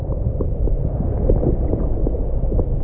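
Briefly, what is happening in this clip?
Shallow seawater heard on an action camera that is dipped below the surface.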